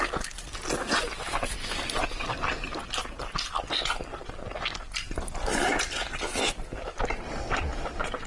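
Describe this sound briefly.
Close-miked eating: a person biting into and chewing chunks of braised meat, with irregular mouth smacks and clicks throughout.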